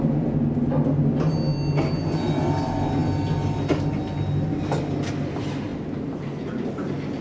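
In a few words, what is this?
hydraulic elevator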